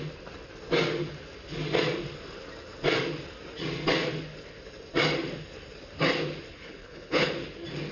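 Narrow gauge NA class steam tank locomotive working slowly under load, with heavy exhaust chuffs from the chimney about once a second that space out slightly toward the end.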